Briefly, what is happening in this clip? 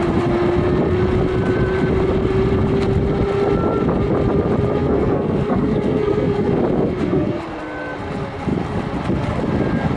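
A 250 W 24 V brushed DC motor in a DIY friction drive whining as its roller drives the tricycle's tyre, over steady road noise.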